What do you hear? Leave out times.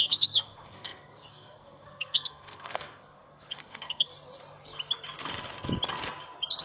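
Caged finches chirping and twittering in quick bursts of short, high, sharp calls.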